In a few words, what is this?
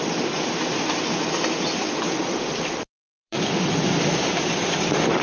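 rain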